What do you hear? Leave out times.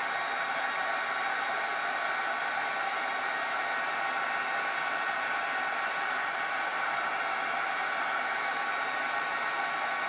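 Handheld embossing heat gun running steadily as it blows hot air over a card to melt gold embossing powder.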